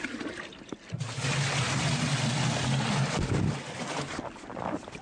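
Water poured from a metal bucket into a plastic water canister: a steady gush lasting about two and a half seconds, starting about a second in, then fading.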